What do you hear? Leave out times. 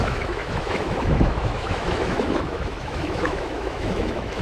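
Flowing creek water with wind buffeting the microphone in an uneven low rumble.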